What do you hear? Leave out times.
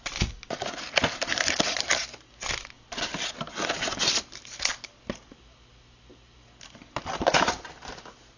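A Panini Prizm Premier League soccer card mega box being torn open.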